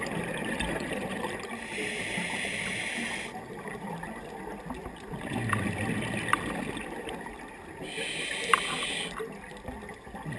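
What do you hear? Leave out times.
Scuba diver breathing through a regulator, heard through the camera's underwater housing. Each breath is a short hiss on the inhale.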